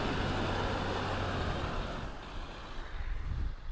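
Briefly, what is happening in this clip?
Pickup-based tow truck driving slowly past on a gravel road.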